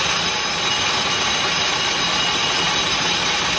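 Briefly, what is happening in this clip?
Metal lathe running, its tool cutting the final ten thou from the dish in an aluminium piston crown.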